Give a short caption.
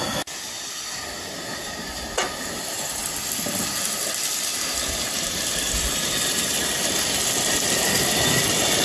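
Oil heating in a pot on a camp stove, a sizzling hiss that grows steadily louder.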